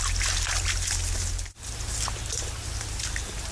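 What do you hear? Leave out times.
Roe deer, a doe and fawn, wading in a shallow stream.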